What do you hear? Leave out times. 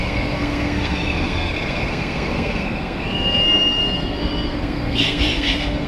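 NS VIRM double-deck electric multiple unit running in along the platform: several traction-motor whines slide down in pitch as it slows, over the rumble of its wheels on the rails.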